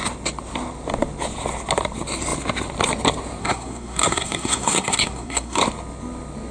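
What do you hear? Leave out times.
Small cardboard toy box with a plastic window being handled and opened by hand.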